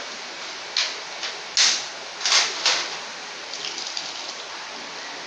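Pieces of boiled crab shell being handled and set on a plate: a handful of sharp clicks and knocks, the loudest about one and a half seconds in, then a few light ticks.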